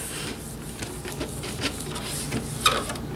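Hands rubbing and pressing a sheet of shrink-plastic film down onto an adhesive cutting mat, giving soft swishing and rustling with a few light clicks.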